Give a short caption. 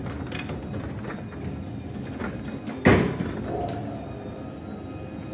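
Electric garage door opener raising a new sectional garage door on its tracks: a steady motor-and-rolling noise.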